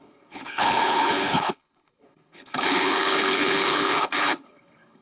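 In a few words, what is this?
cordless drill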